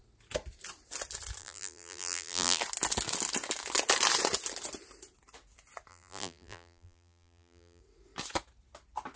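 Foil wrapper of a Pokémon booster pack being torn open and crinkled, a dense crackling spell of about three seconds, followed by scattered light clicks of cards being handled.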